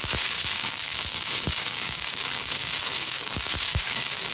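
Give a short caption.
MIG welding arc laying a continuous bead on steel: a steady crackling sizzle that runs without a break.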